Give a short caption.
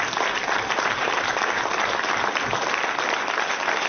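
Audience applauding steadily.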